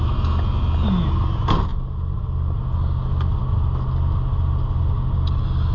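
1977 Dodge Monaco's 360 V8 with a two-barrel carburetor idling steadily with a low, even pulse, heard from inside the cabin; it holds its idle on its own with the carburetor freshly rebuilt. A single sharp click about two seconds in.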